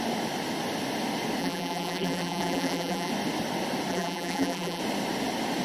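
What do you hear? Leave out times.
Fast mountain river rushing over boulders and through a small cascade: a steady, unbroken rush of water.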